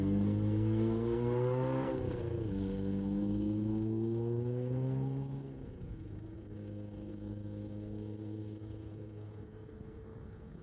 Route du col du Chat virage belvédère, les insectes et les bruits de la vallée paysage sonore au crépuscule. Enregistreur Tascam DAP1 DAT. Extrait d'un CDR gravé en 2006 .
9 September, 20:30